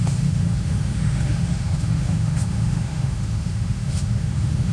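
Steady low rumble with a few faint, short high ticks above it.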